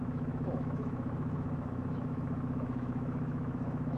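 Small sightseeing boat's outboard motor running steadily, with a fast, even engine pulse.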